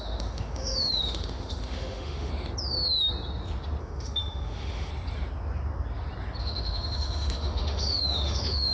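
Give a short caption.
Small birds chirping.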